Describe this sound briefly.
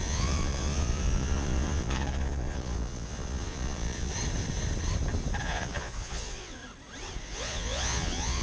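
Radio-controlled car's electric motor whining, its pitch rising and falling with the throttle, over a heavy rush of tyre and wind noise at the car-mounted camera.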